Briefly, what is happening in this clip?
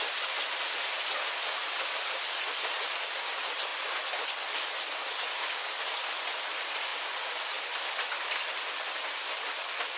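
Steady rain shower falling: a dense, even hiss with many individual drop hits ticking through it.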